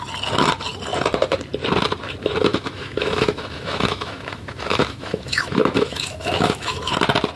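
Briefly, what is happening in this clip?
Half-moon ice cubes being crunched and chewed in a person's mouth.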